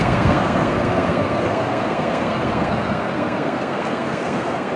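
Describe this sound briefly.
City street traffic noise from trams and double-decker buses.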